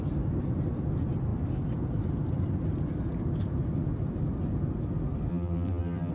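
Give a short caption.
Steady, loud low rumble of a Boeing 787-10's cabin noise at cruise altitude, the constant roar of airflow and engines heard from an economy seat. A few faint clicks sit over it.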